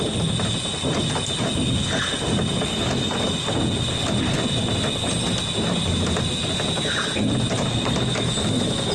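Rainforest insects droning at one steady high pitch, with irregular light clicks and knocks scattered throughout.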